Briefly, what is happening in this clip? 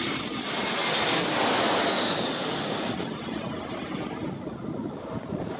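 Jet airliner on landing approach passing low overhead.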